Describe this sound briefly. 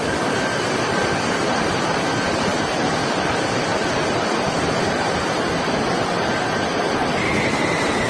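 F-35C's Pratt & Whitney F135 turbofan running on a carrier catapult before launch.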